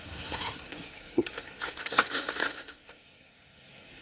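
A wooden kitchen drawer pulled open and metal cutlery clinking and rattling in its tray as a spoon is picked out: a quick string of clicks and clinks over about three seconds, then quiet.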